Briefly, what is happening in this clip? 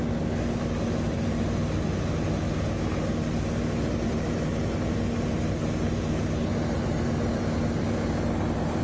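Light aircraft's engine and propeller droning steadily, heard from inside the cabin along with wind noise, loud enough to drown out speech.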